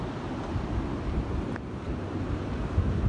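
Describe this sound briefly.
Rushing mountain river, a steady roar of white water over rocks, with wind buffeting the microphone.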